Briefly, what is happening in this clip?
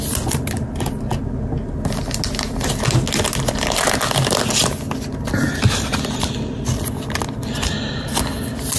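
Trading cards being handled: faint rustling and light taps of card stock.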